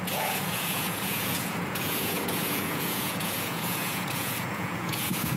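Handheld paint sprayer hissing steadily as it sprays metal paint onto a barbecue grill, with a brief break about four and a half seconds in.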